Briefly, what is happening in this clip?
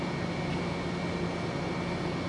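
Cincinnati Hypro vertical boring mill running under power.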